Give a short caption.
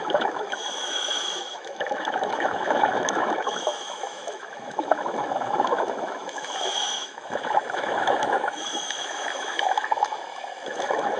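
Scuba regulator breathing heard underwater.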